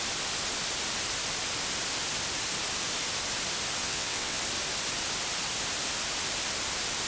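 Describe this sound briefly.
Loud, steady static hiss, strongest in the treble, with nothing else heard over it.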